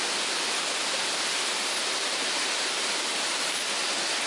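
Steady night-time summer forest ambience: an even hiss with faint, high-pitched insect trills repeating every second or so.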